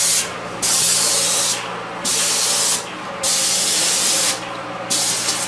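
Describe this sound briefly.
Paint spray gun hissing as it sprays primer in repeated trigger pulls.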